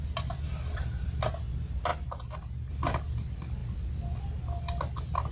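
Lego bricks and minifigures being handled and fitted into a Lego model: irregular sharp plastic clicks and taps, one louder click about three seconds in.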